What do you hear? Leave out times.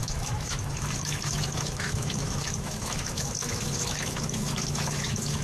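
Water running from a garden hose into a plastic bucket, with a steady trickle and many small drips and splashes.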